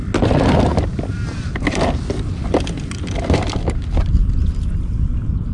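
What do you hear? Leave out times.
Irregular knocks and clatter of gear being handled on a kayak.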